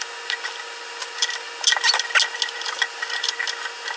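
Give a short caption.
Hands fitting a red drive belt onto a chicken plucker's electric motor pulley: irregular light clicks, taps and rubbing of the belt against the pulley and the metal frame, over a faint steady tone.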